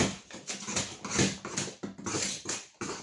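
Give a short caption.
Hand scraper knocking cured expanding-foam blobs off a plywood floor in quick repeated strokes, with a couple of short pauses.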